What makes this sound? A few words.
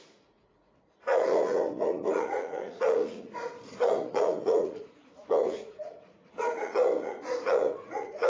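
dog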